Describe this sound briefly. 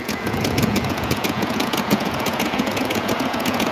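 Large-scale model train, an Amtrak-liveried locomotive hauling passenger cars, running past close by: a steady rumble with rapid clicking of the wheels over the rail joints.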